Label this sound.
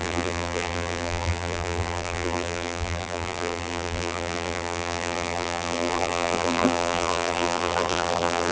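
river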